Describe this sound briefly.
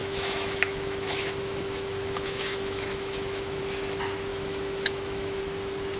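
Handling noise as a saddle bag's plastic mount is slid onto the clip under a bike saddle.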